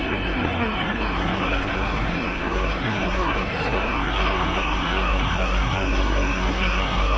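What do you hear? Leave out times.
Steady factory noise of machinery running: a continuous low hum under an even rushing noise, with no distinct tool clicks standing out.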